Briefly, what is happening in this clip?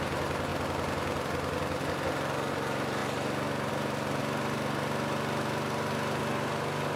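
Briggs & Stratton Classic 35 single-cylinder four-stroke lawnmower engine running just after being restarted following a service.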